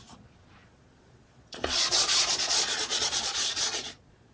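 Soft pastel stick rubbed back and forth across pastel paper in quick scratchy strokes. It starts about two seconds in and stops shortly before the end.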